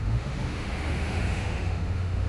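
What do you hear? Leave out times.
Low, steady rumble of a car's engine and running gear heard from inside the car, which has its top down.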